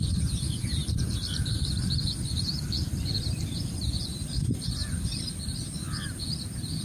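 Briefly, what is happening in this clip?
Wind gusting on the microphone in open grassland, over a steady chorus of high, rapid chirping and a thin, constant high whine.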